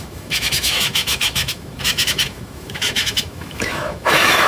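A stick of dry soft pastel scratching across rough-textured toned paper in runs of quick, short strokes, with a louder single brushing rustle about four seconds in.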